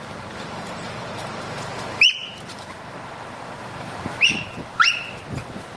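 Three short, sharp, high-pitched animal calls, each sweeping quickly up and then holding for a moment: one about two seconds in and two close together around four and a half seconds in, over a steady background hiss.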